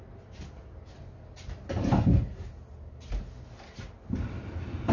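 Two dull thumps about three seconds apart, with a few lighter clicks between them, as household items are moved off a table and set down.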